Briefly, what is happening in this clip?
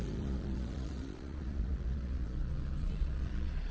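Town street traffic noise.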